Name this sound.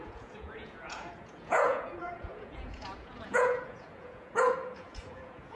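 dog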